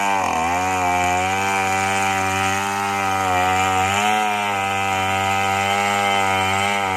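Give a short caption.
Large two-stroke chainsaw cutting into a merbau trunk at full throttle.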